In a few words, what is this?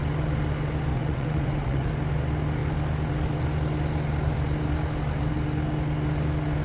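spray can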